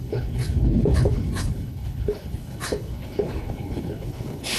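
Marker pen writing small numbers on a whiteboard: a string of short, faint taps and scratchy strokes, one digit after another.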